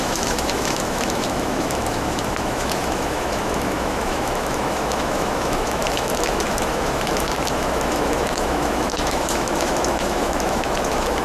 Rgere was heavy snowing through the last night. The trees are covered in snow...
Utenos rajono savivaldybė, Utenos apskritis, Lietuva, 27 January, ~17:00